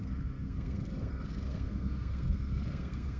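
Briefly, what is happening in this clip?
Wind buffeting the microphone: a steady low rumble that swells and eases a little.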